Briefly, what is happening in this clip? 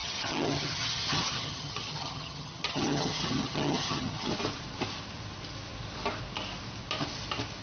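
Fried instant noodles with prawns and vegetables sizzling in a large wok while a spatula stirs and tosses them, with irregular louder scrapes of the spatula against the pan.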